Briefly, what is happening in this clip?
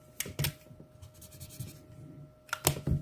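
Felt-tip marker writing on paper: several short strokes with pauses between them.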